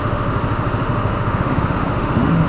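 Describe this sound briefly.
Yamaha MT-125 single-cylinder four-stroke engine running steadily at low revs, without revving, faint under the traffic noise.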